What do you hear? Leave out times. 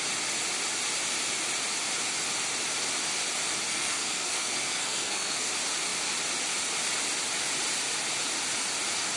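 Waterfall in spate after days of rain, with muddy floodwater pouring over rocks in a steady, loud rush.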